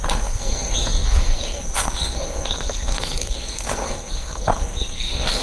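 Footsteps of a hiker walking on a dirt forest path covered in dry fallen leaves: irregular crunching steps, roughly one every half second to second.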